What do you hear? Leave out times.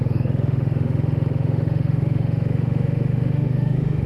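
Motorcycle engine running steadily while riding along at a constant pace.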